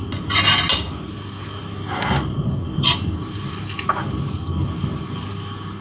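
Ceramic plates and a fork clinking and scraping as food is handled on them: a scrape ending in a sharp clink about half a second in, then three lighter clinks.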